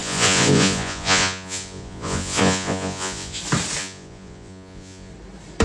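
Off-camera rummaging for a plastic bag of whey protein: a run of knocks, clatter and rustling for about four seconds, then a pause and a heavier thump near the end as the bag is handled close by.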